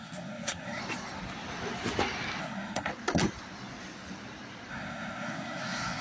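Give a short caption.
Clicks from a 2024 Ram TRX pickup's driver's door handle and latch as the door is opened.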